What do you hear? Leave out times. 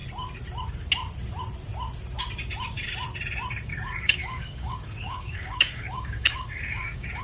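White-breasted waterhen (wak-wak) call played as an mp3 lure.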